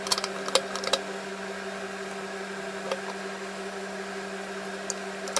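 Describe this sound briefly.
Scattered sharp clicks and knocks of plastic and metal parts being handled and fitted together while reassembling a Makita 1902 electric planer, over a steady low hum.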